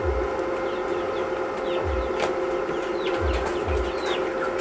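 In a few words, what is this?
chicken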